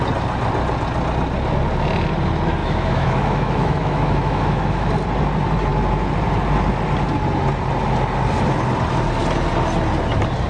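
Engine of a large truck-based motorhome running steadily, heard from inside the cab as it drives slowly forward, with a faint steady whine over the low rumble.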